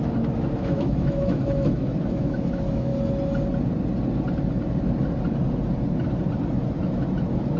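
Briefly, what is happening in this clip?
New Holland 8070 combine harvester running steadily while harvesting, heard from inside the cab: an even drone of the engine and header machinery.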